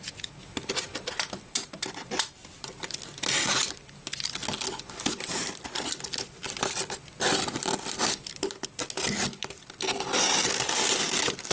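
Packing tape being cut and torn off a cardboard shipping box, with cardboard flaps rustling and scraping, in several noisy bursts among small clicks.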